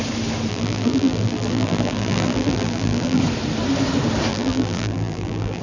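Sea washing against a rocky shore with wind on the microphone: a steady rushing wash, with a faint wavering low hum underneath.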